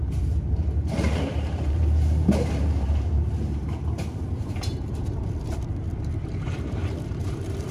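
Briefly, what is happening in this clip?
Metal spoon clinking and scraping against a glass measuring jug as Thai milk tea is stirred, in scattered sharp clicks.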